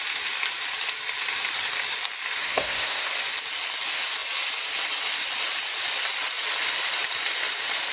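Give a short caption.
Pork pieces sizzling on a hot Korean barbecue tabletop grill plate: a steady frying hiss with a few small pops of fat.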